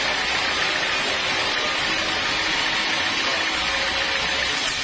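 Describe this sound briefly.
Band sawmill running, its blade cutting lengthwise through a large block of dry hardwood, a steady machine noise with a high whine held throughout.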